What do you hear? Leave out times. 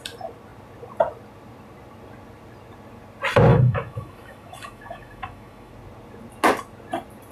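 A cardboard tea box being handled and opened on a wooden table: scattered taps and clicks.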